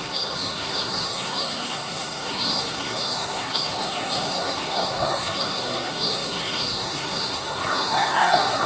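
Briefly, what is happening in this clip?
Sooty-headed bulbuls calling.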